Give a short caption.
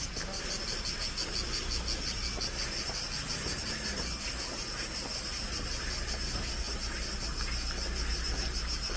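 Steady chorus of insects shrilling, a high, fast-pulsing buzz that never stops, over a low rumble.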